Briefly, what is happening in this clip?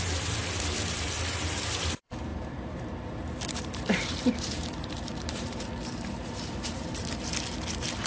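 Water spraying steadily from a shower head onto a bathing eclectus parrot.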